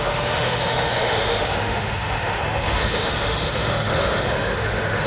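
Steady hiss of static from a NOAA weather radio receiver, with a low hum under it.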